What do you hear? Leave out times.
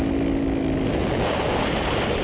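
KTM 690 SMC R's single-cylinder engine with a Wings aftermarket exhaust, running hard on track under heavy wind rush on the microphone.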